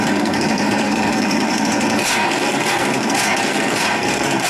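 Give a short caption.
OBR 57cc twin-cylinder two-stroke engine of an RC buggy running steadily at idle.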